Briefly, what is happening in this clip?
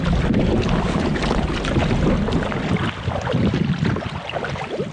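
Canoe paddles dipping and splashing in lake water, with water slapping the hulls.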